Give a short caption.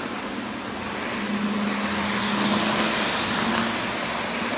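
Lionel O gauge model train running on its layout: a steady whir of the electric motor and rumble of wheels on the track.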